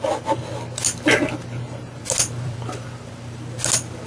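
A few sharp, separate clicks of a computer mouse and keyboard, spaced a second or more apart, with fainter ticks between.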